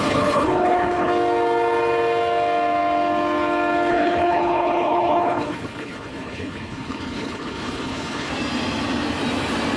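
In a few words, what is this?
freight train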